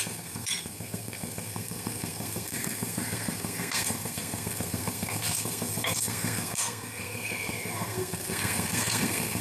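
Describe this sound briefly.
A metal spoon clinking against a plate and the rim of a metal pan as fried vegetables and lentil dumplings are spooned into the cooking liquid, about ten sharp clinks in all. Under them runs the steady hiss of the pan cooking on the stove.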